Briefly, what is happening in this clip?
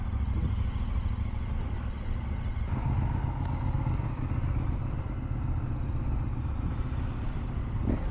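KTM Super Adventure S motorcycle under way, its V-twin engine running steadily under a heavy rumble of wind on a helmet-mounted microphone.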